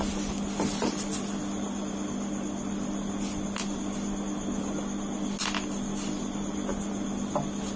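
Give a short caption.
Small metal clicks of tweezers and tiny clutch rollers picked from a Shimano Stradic CI4+ one-way roller clutch and set down on a wooden table, about five in all.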